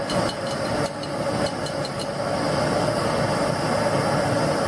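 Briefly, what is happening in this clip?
LPG burner firing a small melting furnace, running with a steady loud rush.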